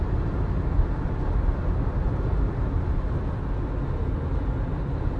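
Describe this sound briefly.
A car driving at steady speed: continuous low road and engine rumble with tyre noise.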